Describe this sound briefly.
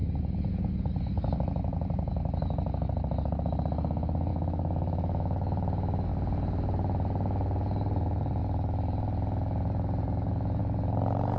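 Harley-Davidson Low Rider S's Milwaukee-Eight 114 V-twin, fitted with an S&S 475 cam, running under way on the road.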